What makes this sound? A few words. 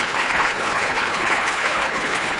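applause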